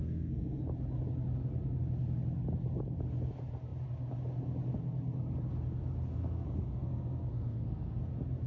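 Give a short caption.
A 100-foot Westship motor yacht passing close, its engines giving a steady low drone over the wash of its wake, with wind buffeting the microphone.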